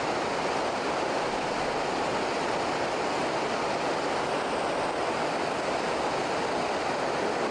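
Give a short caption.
Steady rushing of a river's current running fast and shallow over a bed of rocks.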